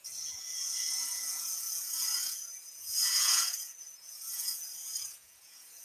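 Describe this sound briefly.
Skew chisel cutting a spinning wooden blank on a woodturning lathe, rolling a round-over.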